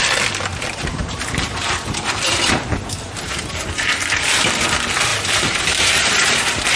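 Plastic freezer bag crinkling and rustling as a frozen block of soup is squeezed out of it into a cooking pot, with a couple of light knocks about two and a half seconds in.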